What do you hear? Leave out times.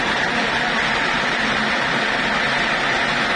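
Band sawmill machinery running steadily at idle, not cutting, as the log is positioned on the carriage.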